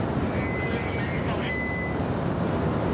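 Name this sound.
crane machinery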